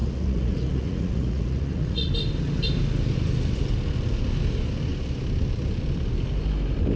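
Wind buffeting and rumbling on the microphone of a bicycle-mounted camera while riding, mixed with road noise. A few short high chirps come about two to three seconds in.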